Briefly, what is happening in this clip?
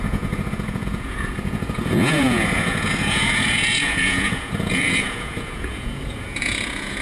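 Dirt bike engines running on a start line, their throttles blipped now and then so that the revs rise briefly.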